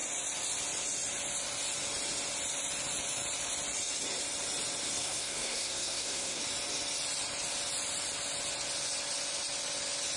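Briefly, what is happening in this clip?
Pressure washer's high-pressure jet hissing steadily against stone paving tiles, over the steady hum of its motor and pump.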